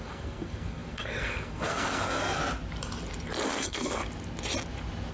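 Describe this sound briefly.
A person slurping forkfuls of 2x spicy instant noodles in several bursts.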